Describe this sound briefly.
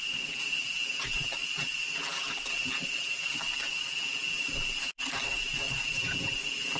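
A steady high-pitched drone of rainforest insects, with irregular crunching footsteps and crackles of leaves and twigs underfoot.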